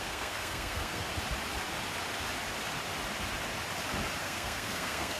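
Steady rushing hiss of water flowing over rocks in a gorge, with uneven low wind buffeting on the microphone.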